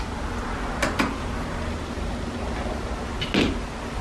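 A few light clicks as a laptop motherboard and its plastic case are handled: two close together about a second in, and a sharper knock about three and a half seconds in, over a low steady hum.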